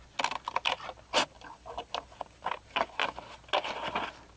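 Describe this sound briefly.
Scissors snipping through kraft file-folder card: an irregular run of crisp clicking cuts with light paper rustle.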